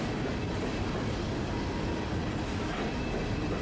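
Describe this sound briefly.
Empty Norfolk Southern coal cars rolling past on the rails: a steady rumble and clatter of steel wheels.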